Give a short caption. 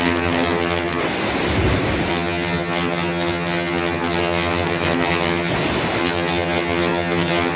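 Heavy rain pouring steadily, a continuous even hiss.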